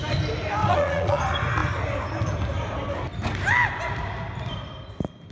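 Basketballs bouncing on a hardwood gym floor, echoing in the large hall, with sharp thuds scattered through. The sound cuts off suddenly shortly before the end.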